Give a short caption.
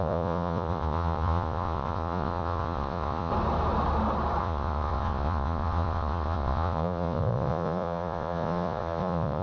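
Exhaust of a Toyota Alphard minivan with its center muffler replaced by a straight pipe, running loud and echoing in a road tunnel. The engine note climbs in pitch several times as the driver accelerates.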